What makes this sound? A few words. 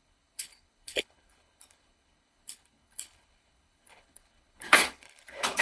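grooming snips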